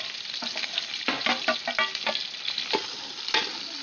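Chopped shallots sizzling as they fry in hot coconut oil in a metal pan. A wooden spatula stirs them, knocking against the pan again and again with short ringing clicks, the loudest about three and a half seconds in.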